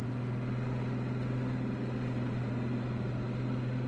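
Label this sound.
outboard motor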